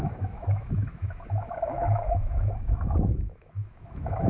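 Muffled underwater sound from a submerged action camera: water sloshing and churning, with a run of irregular low thuds and little high sound.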